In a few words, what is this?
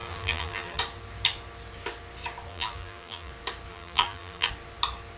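mouth clicks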